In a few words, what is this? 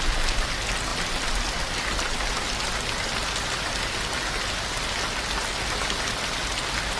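rain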